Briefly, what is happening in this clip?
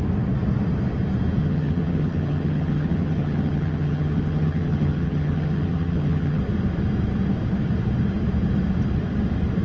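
Steady cabin noise inside a Boeing 787-8 airliner in flight: an even, deep rush of airflow and engine rumble that holds constant throughout.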